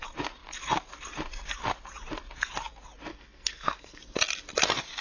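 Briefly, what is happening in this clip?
A person biting and chewing hard ice off a frosted ice slab: dense, crisp crunching and cracking.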